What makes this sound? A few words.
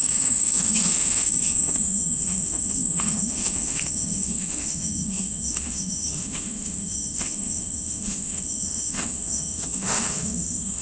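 cricket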